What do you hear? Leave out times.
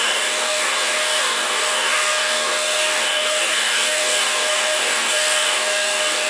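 Handheld heat gun running: a faint, steady fan-motor hum with rushing air.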